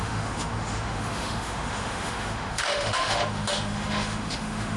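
An engine running steadily at idle, with a few sharp metallic clinks about two and a half and three and a half seconds in.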